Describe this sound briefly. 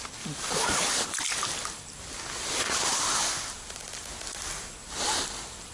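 Rustling and handling noises from a winter suit and hands, in a few short swishes.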